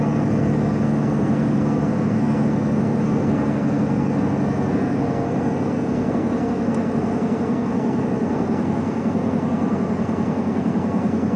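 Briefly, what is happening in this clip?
A 2010 MCI D4500CL coach's Cummins ISM inline-six diesel engine running at freeway speed, heard from inside the passenger cabin as a steady drone with road noise.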